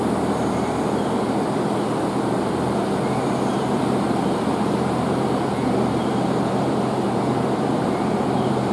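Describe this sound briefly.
JR East GV-E400 series diesel-electric railcar with its diesel engine running, a steady low hum that holds an even pitch and level as the railcar pulls slowly away from the platform.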